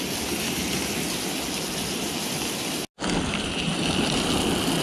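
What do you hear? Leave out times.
Trout fillets frying skin-side down in butter in a steel pan on a gas camp stove: a steady sizzle.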